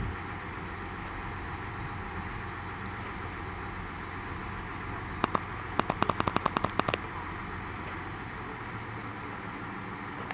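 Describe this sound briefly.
Jeepney engine running as it drives a rough mountain road.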